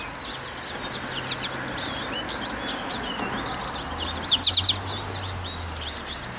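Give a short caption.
American goldfinches calling.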